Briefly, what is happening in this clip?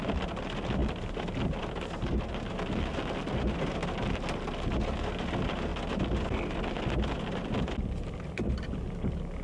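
Steady rain falling.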